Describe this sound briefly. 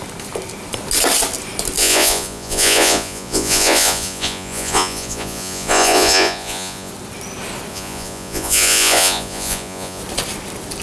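Chef's knife chopping a sweet yellow onion on a wooden butcher's block.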